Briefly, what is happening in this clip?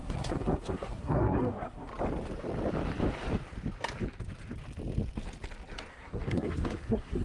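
Mountain bike ridden fast over a dirt and rock trail: knobby tyres rumbling over the ground, with the bike knocking and rattling over bumps and roots, under wind noise on the camera microphone.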